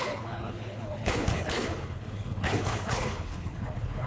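Boxing gloves smacking a trainer's focus mitts and belly pad: one hit at the start, then two quick combinations of about three punches each, with voices among the strikes.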